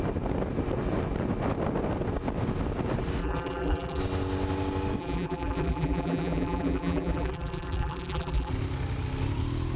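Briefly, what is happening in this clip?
Motorcycle ride: the Kawasaki Z900's inline-four engine runs continuously at road speed under a rush of noise.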